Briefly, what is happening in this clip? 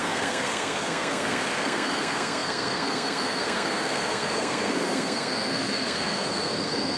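EP07 electric locomotive and its passenger coaches rolling into the station along the platform, wheels running over the rail joints.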